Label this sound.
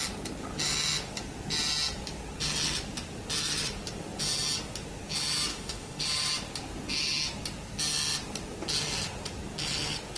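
phone vibration motor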